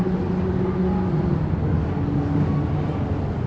Pl. Sainte-Begge, Andenne, Belgique - Behind the church ambience
Workers leaving the church, echo from dogs barking, a woman passing by, a few cars.
Tech Note : Sony PCM-D100 internal microphones, wide position.